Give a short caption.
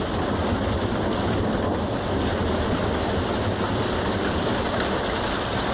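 Heavy rain falling steadily in a thunderstorm, with thunder rumbling low underneath.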